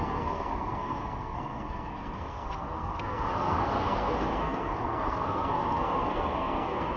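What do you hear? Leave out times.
Road traffic heard from a moving bicycle: a steady rush of wind and passing cars.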